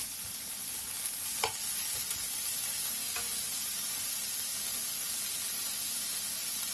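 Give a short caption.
Thin-sliced pork sizzling steadily in sesame oil in a non-stick frying pan.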